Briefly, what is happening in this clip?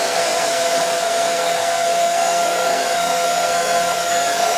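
An 1875-watt handheld hair dryer running steadily, with a constant whine over the rush of air.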